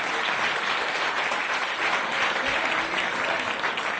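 Audience applauding: a steady round of clapping from a roomful of people.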